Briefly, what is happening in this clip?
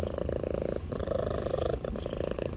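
Domestic cat purring loudly and steadily.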